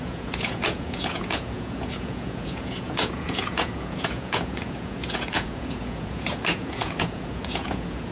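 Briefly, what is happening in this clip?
Stack of Donruss Optic basketball trading cards being flicked through one at a time in the hands.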